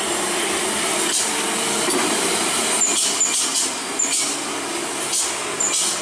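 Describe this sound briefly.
Loaded heavy trucks climbing a steep hairpin, diesel engines running under load, with frequent short, sharp air-brake hisses scattered through.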